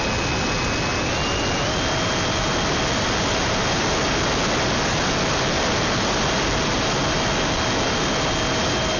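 Electric ducted fan of a 70mm RC F-18 jet running in flight, heard from an onboard camera: a steady high whine over heavy wind rush. The whine steps up in pitch twice about a second in, then holds steady.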